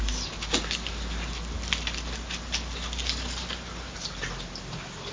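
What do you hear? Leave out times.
KFC fried chicken breast being torn apart by hand.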